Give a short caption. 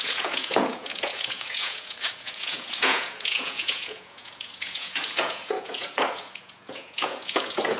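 Clear plastic packaging crinkling and crackling as a wiring harness is pulled out of its bag and unravelled by hand.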